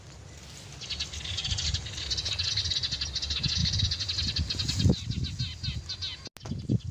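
Small birds chirping in a dense, rapid run, loudest from about a second in until past the middle, over a low rumble.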